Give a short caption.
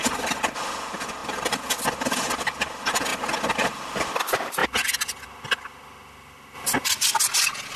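Quick, irregular clicks, taps and rustles of plastic parts and tools being handled on a workbench.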